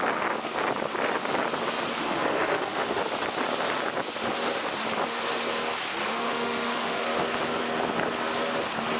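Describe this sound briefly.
A boat engine drives through river rapids over a constant rush and splash of white water against the hull. The engine note rises and falls several times.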